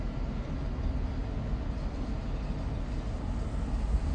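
Ship underway at sea: a steady low rumble with a rushing wash of noise over it.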